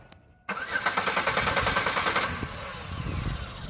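A van's engine turned over on a start attempt: a loud, fast rattling mechanical noise begins suddenly a little under a second in and eases to a quieter running sound after about two seconds. It is the puzzling starting noise the owner is trying to find the cause of.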